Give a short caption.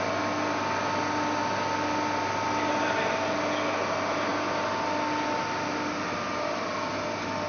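CNC steel-sheet leveling and shearing line running.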